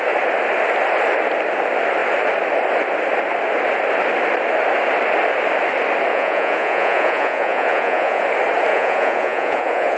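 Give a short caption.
Steady rain hiss, even and unbroken.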